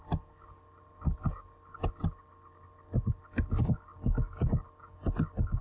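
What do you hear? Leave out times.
Computer keyboard keys being typed.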